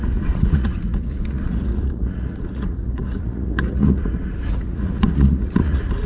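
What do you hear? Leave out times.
Low rumbling wind noise on the microphone, with scattered sharp clicks and snaps.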